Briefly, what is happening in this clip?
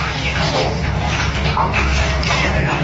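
Water splashing and sloshing in a plastic baby bathtub as hands wash a baby monkey.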